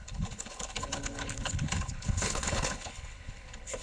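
Domestic pigeons cooing softly, with a few sharp knocks and scrapes from hands working inside the wooden cage.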